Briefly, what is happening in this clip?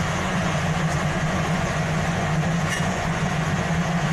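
Mustard-paste gravy simmering in a kadai, a steady hiss over a constant low hum, with a couple of light clicks as fried pabda fish are set into it with a spatula.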